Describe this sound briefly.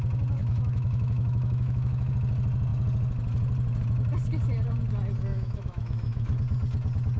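An engine running steadily throughout, a loud low drone with a fast, even pulse.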